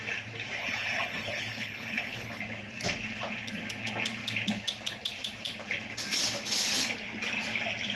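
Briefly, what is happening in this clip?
Puppy eating from a metal tray: wet chewing and smacking over a steady hiss.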